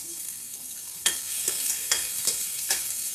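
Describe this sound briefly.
Ginger-garlic paste sizzling in hot mustard oil in a kadai while a metal ladle stirs it, scraping and clinking against the pan.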